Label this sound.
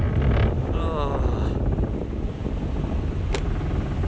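car tyres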